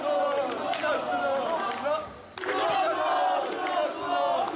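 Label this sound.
chanting group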